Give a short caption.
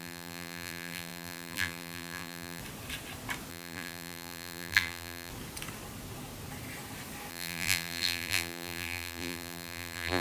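Unboxing handling noise: plastic wrapping crinkling and a plastic packing tray creaking and tapping as HO-scale model train cars are lifted out.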